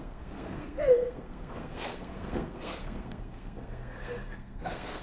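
A woman's sharp breaths and snorts, with a short falling vocal sound about a second in, over the rustle of a large blanket being swirled and wrapped around her.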